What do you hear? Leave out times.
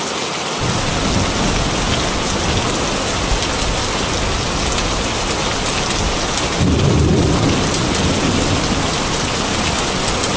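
Steady heavy rain.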